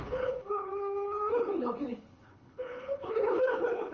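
Wordless human cries: a sharp gasp at the start, then two long, drawn-out wavering cries.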